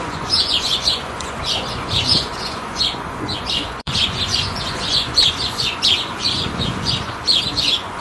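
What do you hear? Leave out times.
House sparrows chirping.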